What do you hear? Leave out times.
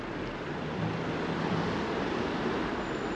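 Steady rumble of road and wind noise from riding a bicycle, with traffic going by and a few faint clicks.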